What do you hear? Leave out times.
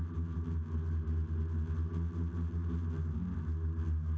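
X650F quadcopter's electric motors and propellers running in hover: a steady buzzing hum whose pitch wavers slightly as the throttle is corrected.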